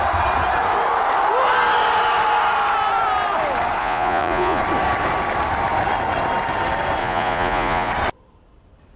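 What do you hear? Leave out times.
Badminton match sound.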